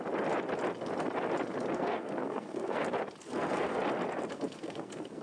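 Strong, gusty northwest wind buffeting the microphone, easing briefly about three seconds in, with many faint clicks through it.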